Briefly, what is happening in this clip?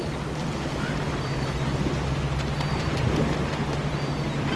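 Caspian terns calling.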